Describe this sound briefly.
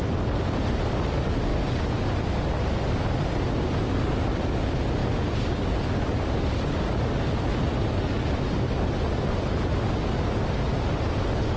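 Steady road and wind noise of a 2018 Nissan Armada driving at speed, a constant low rumble with hiss above it and no change throughout.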